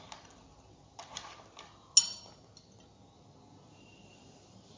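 Handling noise from a smartphone being picked up and adjusted: scattered knocks and rubbing, with one sharp, briefly ringing click about two seconds in.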